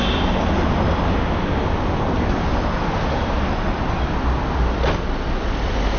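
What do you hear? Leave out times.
City street traffic: a steady wash of passing vehicles and road noise.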